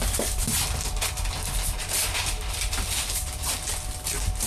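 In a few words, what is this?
masking tape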